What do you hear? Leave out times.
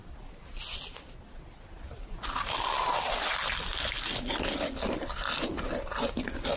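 A few faint short sounds.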